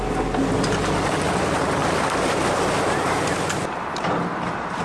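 Boat being launched off its trailer at a ramp: a pickup truck's engine idles low for about the first second, then a steady rushing wash of water follows. There is a sharp click near the start and another about four seconds in.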